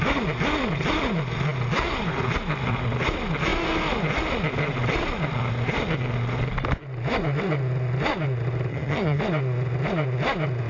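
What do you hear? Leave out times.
Small nitro glow engine of a 1/8-scale off-road RC buggy, heard from on board.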